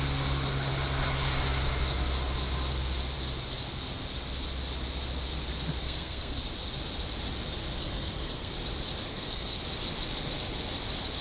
金樽, Donghe Township - On the coast
Cicadas sound, Traffic Sound, Sound of the waves, Tourists Recreation Area, The weather is very hot
Donghe Township, 花東海岸公路113號, September 2014